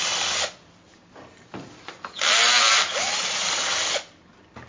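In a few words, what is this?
power screwdriver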